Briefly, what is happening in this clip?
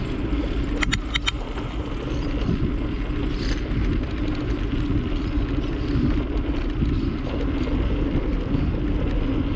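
Steady wind rush on the microphone and rolling noise from a moving bicycle: a constant low rumble with a faint steady hum through it.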